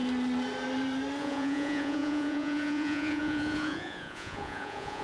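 A single long held tone from the Break Dancer ride's loudspeakers, rising slightly in pitch for about four seconds and then breaking off, with steadier, fainter tones after it.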